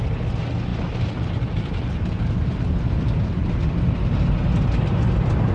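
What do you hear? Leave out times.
Automatic tunnel car wash scrubbing the car with soapy cloth wraps across the windshield, roof and side windows, heard from inside the cabin: a loud, steady wash of brushing and spraying noise.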